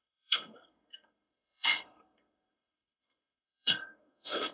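Close-miked eating sounds as noodles are scooped with a plastic spoon from a steel bowl and eaten. Four short, separate noises with quiet gaps between; the last, near the end, is the longest and loudest.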